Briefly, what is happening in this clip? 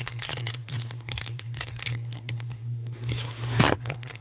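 Plastic toy packaging crinkling and rustling as it is handled and unwrapped.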